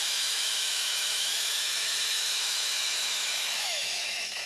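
Electric drill spinning a rebuilt 24-volt brushless alternator at speed, a steady high whine with hiss, then winding down with a falling pitch about four seconds in. The alternator is charging, putting out 28.2 volts while it spins.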